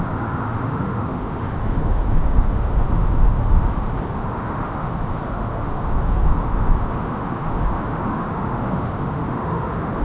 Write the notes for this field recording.
so hot. chinqi listens from yukikos roof. some workers return to homebase and JUST as the FIRE MONKEY hour draws to a close and the FIRE BIRD hour begins eka emerges from the office and we are done here!